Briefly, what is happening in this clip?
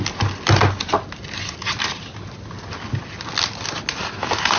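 Paper pages of a notebook rustling and being leafed through as the notebook and a pen are handled on a wooden desk, with a few soft knocks as things are set down.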